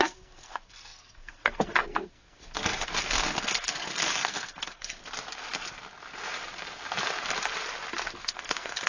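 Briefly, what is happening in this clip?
Plastic packaging rustling and crinkling as it is handled at a wooden table.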